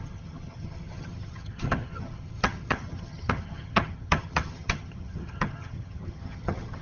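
Chalk writing on a blackboard: a run of sharp, irregular taps and short scrapes as letters are written, starting about one and a half seconds in, over a low steady hum.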